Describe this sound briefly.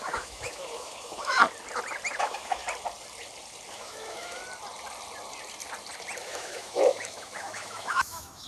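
Domestic ducks quacking in quick runs of several loud calls.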